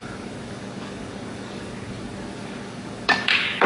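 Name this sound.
snooker balls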